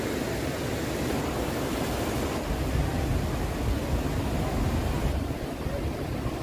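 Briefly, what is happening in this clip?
Steady rush of water from a hill stream tumbling over rocks like a small waterfall.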